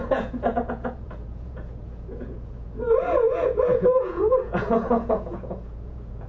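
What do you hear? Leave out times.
A woman crying with emotion in short bursts, whimpering sobs and laughing breaths.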